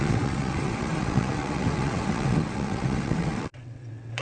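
Steady rush of a car's air-conditioning fan blowing in the cabin. It cuts off abruptly almost four seconds in, leaving a quieter steady hum with a few light clicks.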